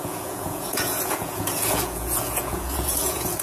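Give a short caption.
A metal spoon stirring a pan of bubbling dark syrup, scraping and clinking irregularly against the pan's bottom and sides.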